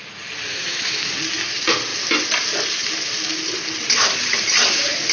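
Cut potato chunks and onions sizzling in hot oil in a kadai, the sizzle picking up just after the start as the potatoes go in. A flat metal spatula scrapes and knocks against the pan several times as they are stirred.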